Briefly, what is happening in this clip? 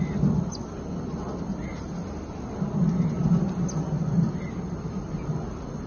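Outdoor wildlife ambience: a steady high insect drone.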